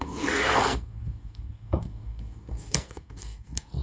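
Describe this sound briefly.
Hands rubbing and scraping the plastic shrink wrap on a cardboard box as it is worked loose.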